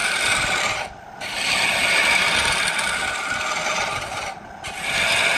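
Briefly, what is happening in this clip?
Turning tool cutting spinning wood on a lathe.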